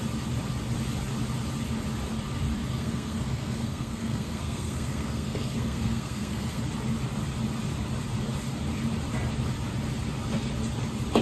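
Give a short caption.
Chili bean paste (doubanjiang) sizzling in hot oil in a carbon-steel wok as a metal ladle stirs it, over the steady low noise of a wok burner.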